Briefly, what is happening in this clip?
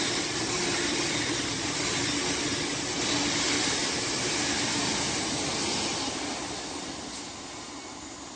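An LNER electric express train running past on the main line. Wheel and rail noise comes with a steady low hum.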